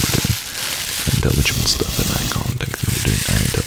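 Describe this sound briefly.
Unintelligible ASMR whispering and low mumbling in a deep male voice close to the microphone, coming and going in short phrases, with scattered small mouth clicks.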